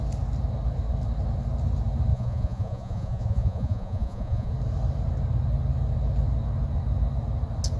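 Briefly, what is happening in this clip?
Scattered crackles and snaps of dry mulch and sweet potato vines as plants are pulled from the soil, over a steady low rumble.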